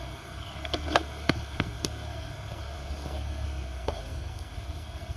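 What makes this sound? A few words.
cooking pot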